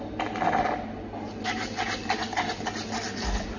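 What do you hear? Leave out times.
Slurping through a straw at the bottom of a nearly empty glass: a run of short, noisy sucks as the last of the drink is drawn up.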